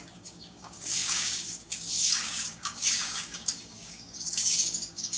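Baby monkey screeching in several high, hissy bursts about a second apart while it is pinned and mouthed by playing dogs.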